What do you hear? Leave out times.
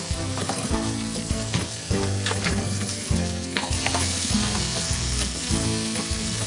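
Sliced chorizo and onion sizzling in olive oil in a frying pan.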